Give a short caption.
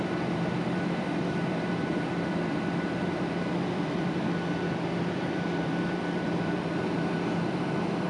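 Steady cabin noise of a Boeing 737-800 airliner in flight, heard from a seat over the wing: the even roar of its CFM56 turbofan engines and the airflow, with a low steady hum under it.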